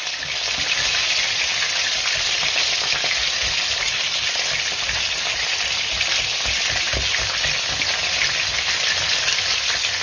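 A whisk stirring thick mashed potatoes in a stainless steel pot, over a steady sizzling hiss from the hob.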